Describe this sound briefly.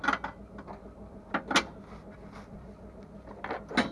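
Hand tools on car bolts: a ratchet spanner clicking, with scattered metallic clicks and knocks.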